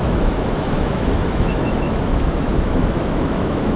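Steady wind noise on the microphone, a loud, uneven low rumble, mixed with the wash of ocean surf on the beach.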